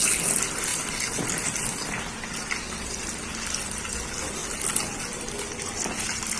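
Soapy liquid poured through a plastic funnel into a plastic spray bottle, faint trickling and frothing as the bottle fills with foam. A few faint clicks come in the second half.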